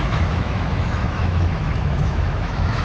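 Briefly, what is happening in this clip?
Steady outdoor background noise: a low rumble under a faint hiss, with no distinct events.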